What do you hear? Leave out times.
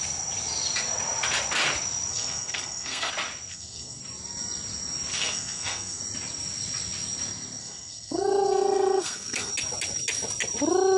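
Crickets chirring in a steady high drone.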